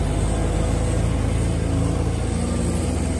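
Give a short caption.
Caterpillar bulldozer's diesel engine running steadily as the dozer moves with a loaded blade of soil.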